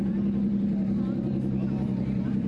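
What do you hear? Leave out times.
A boat's engine running steadily with a low drone.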